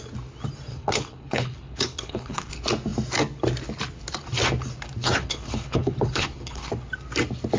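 Glossy slime being poked and pressed by fingers in a glass bowl, giving irregular sharp clicks and pops, several a second, over a low steady hum.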